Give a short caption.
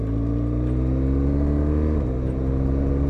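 BMW motorcycle engine accelerating hard, its pitch climbing.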